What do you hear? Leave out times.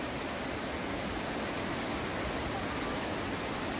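Iguazu Falls, a massive waterfall, pouring into its gorge: a loud, steady rush of falling water with no let-up.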